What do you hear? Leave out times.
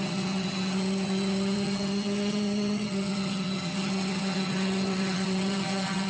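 A 3D-printed quadcopter's brushless motors and propellers in flight, heard from the GoPro mounted on it: a loud, steady hum.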